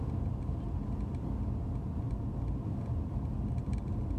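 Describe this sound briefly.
Steady low rumble of a car's engine and tyres on the road, heard from inside the cabin while driving at a steady pace.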